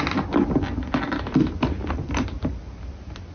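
Light, irregular clicks and taps of a handbag's gold-tone metal turn-lock clasp being fastened over its leather front strap, with handling of the stiff bag. A sharper click comes just under one and a half seconds in, and another near the end.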